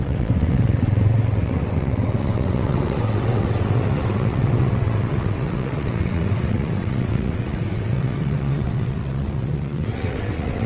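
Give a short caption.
Road traffic going past close by: the low diesel engine rumble of large intercity buses mixed with motorcycles.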